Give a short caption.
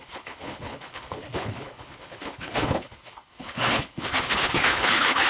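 Loose plaster and old paint being scraped off a wall by hand, in irregular rasping strokes with scattered knocks and the clatter of chips.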